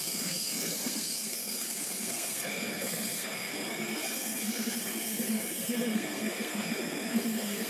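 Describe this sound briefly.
Electric water pump motor running steadily, spinning a wooden fishing-lure body in a drill chuck on its shaft, while sandpaper is held against the turning wood. The sanding adds a hissing rasp that grows louder in a few stretches.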